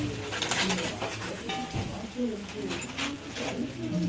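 Low cooing of a bird, with indistinct voices behind it and oil crackling in the frying pans in two short spells.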